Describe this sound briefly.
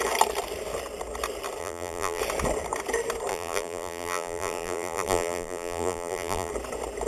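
Mountain bike rolling over a dirt trail, its frame noise carried straight through a handlebar camera mount.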